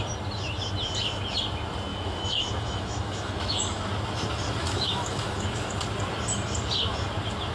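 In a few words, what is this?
birds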